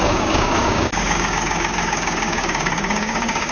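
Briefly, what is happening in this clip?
Diesel tractor engine running steadily.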